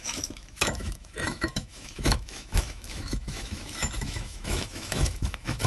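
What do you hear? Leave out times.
A power breaker runs briefly.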